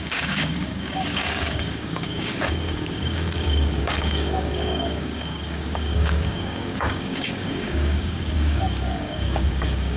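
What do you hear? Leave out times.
Scattered sharp clicks, knocks and rustles as paper-pulp egg trays and thin wood sticks are handled and laid on a small fire in dry leaf litter, over a steady high hiss and low hum.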